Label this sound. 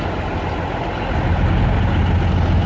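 tractor engine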